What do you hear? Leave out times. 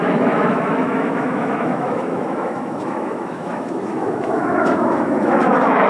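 Fighter jet flying overhead: continuous jet engine noise with a sweeping, phasing sound as it passes.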